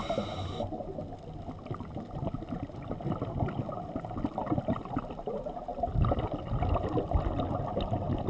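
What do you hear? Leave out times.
Scuba diver breathing through a regulator underwater.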